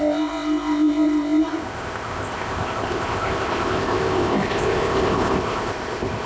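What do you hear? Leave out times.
Small diesel shunting locomotive running along the track, its engine and wheel noise steady throughout.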